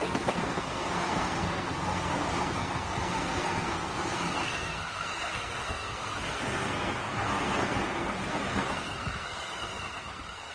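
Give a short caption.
A JR Takasaki Line stainless electric commuter train in orange-and-green livery approaching and passing close by. Wheels clatter on the rails under a steady whine.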